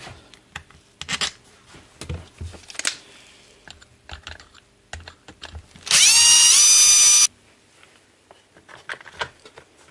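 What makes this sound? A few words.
power driver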